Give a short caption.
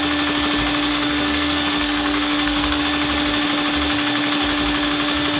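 A LEGO inline-two vacuum engine running, not very fast, on the suction of a vacuum cleaner hose. It sounds as a steady hum with hiss and a fluttering low rumble.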